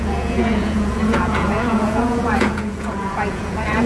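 Background chatter of several voices in a train carriage, over a steady low hum.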